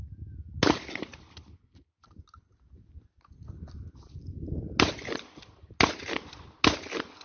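Dickinson pump-action shotgun firing birdshot target loads: a single shot about half a second in, then four shots about a second apart in the second half.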